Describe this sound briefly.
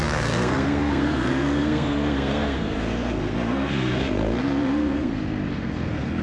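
Motocross bike engine heard close-up from onboard, revving up and dropping back over and over as it is ridden hard around a dirt track and shifted through the gears.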